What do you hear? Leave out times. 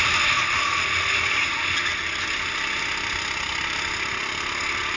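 Go-kart engine running at racing speed, heard from the driver's helmet, over a steady rush of wind and road noise. The engine's whine rises and falls with the throttle through the corners.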